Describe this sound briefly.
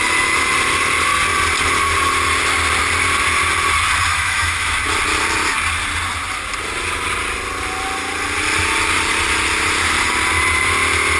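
Rental go-kart engine at racing speed, heard onboard: its note climbs in pitch along the straights and falls away several times as the throttle is lifted for corners.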